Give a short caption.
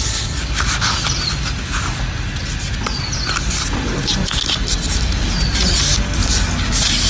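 A sheet of white paper being folded by hand: rustling, crackling and sliding as fingers press and run along the creases.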